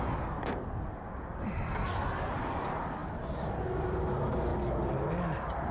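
Steady roar of motorway traffic passing close by, swelling for a second or so about three and a half to four and a half seconds in.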